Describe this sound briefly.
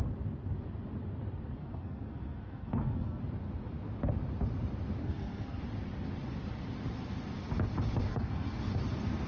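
Aerial fireworks bursting.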